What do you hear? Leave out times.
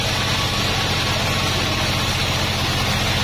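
Large 36-inch band sawmill running steadily as its blade rips through a wadang log, a constant machine drone with no breaks.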